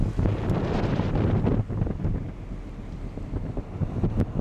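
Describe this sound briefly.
Wind buffeting the microphone from an open window of a moving car, over the car's road noise.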